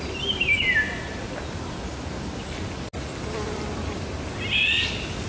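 Two short, high, chittering bird calls: one falling in pitch about half a second in, and a second about four and a half seconds in, over a steady outdoor background hiss.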